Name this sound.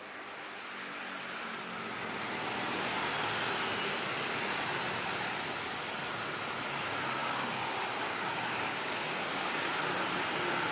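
aircraft engine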